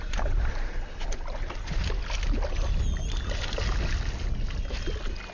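Wind buffeting the microphone in a steady low rumble, with scattered small splashes and clicks as a hooked redfish thrashes at the water's surface beside the boat.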